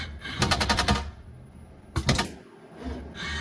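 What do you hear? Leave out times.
Flexible parts feeder vibrating its tray so the metal zipper sliders on it rattle in short, loud bursts, several times over, with quieter mechanical clicks and clatter from the pick-and-place robots between the bursts over a low steady hum.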